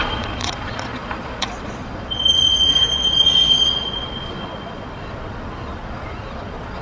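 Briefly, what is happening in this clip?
Three high, steady-pitched squeals.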